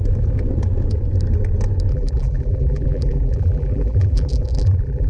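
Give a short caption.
Steady rumble and road noise of a small vehicle rolling along a concrete path, with scattered light clicks and rattles.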